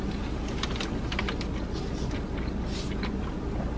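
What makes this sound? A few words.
chewing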